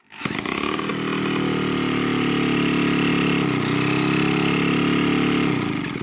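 Cordless drill spinning a stripped scooter's engine over through a socket on the crankshaft nut, with no exhaust fitted, running at a steady speed for about six seconds with a brief dip about three and a half seconds in, then stopping. The engine has no fuel and does not fire.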